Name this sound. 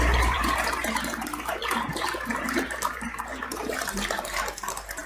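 applause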